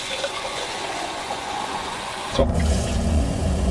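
A steady hiss, then from about two and a half seconds in a steady low hum with a deep drone.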